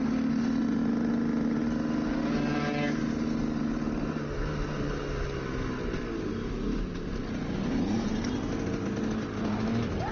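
Two-stroke motorbike engine running while riding, holding a steady pitch for the first few seconds, then rising and falling as the throttle changes.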